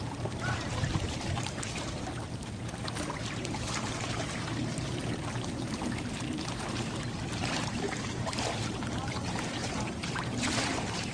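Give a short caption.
Small waves lapping and splashing irregularly against shoreline rocks, a steady wash of water with frequent little splashes.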